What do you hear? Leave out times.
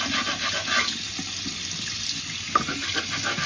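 Tap water running into a sink while one whetstone is scraped quickly back and forth against the edge of another wet stone, grinding off chips to bevel the edge.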